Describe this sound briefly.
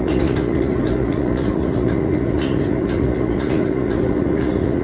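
Countertop convection toaster oven running: a steady low hum from its fan and heating, with faint scattered ticks.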